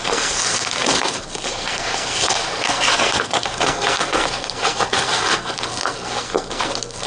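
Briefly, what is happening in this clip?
Scissors snipping through a padded mailing bag, with irregular crinkling and crackling of the bag as it is handled and cut, a few sharper snips standing out.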